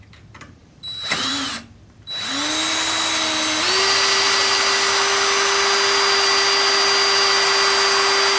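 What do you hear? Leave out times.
Cordless drill boring out a rusted steel screw head with a bit the size of the screw, to free a corroded window pivot bar. A short burst.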